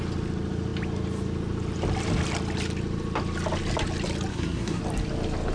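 Boat engine idling with a steady low hum, while water trickles and splashes as a wire crab pot is rinsed of mud and lifted out of the water. A few sharp clanks of the wire pot come through.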